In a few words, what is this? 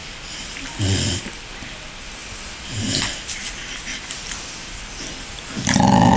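dog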